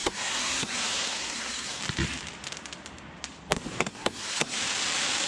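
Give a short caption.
Aerial fireworks display: shells bursting with a steady run of sharp bangs and pops.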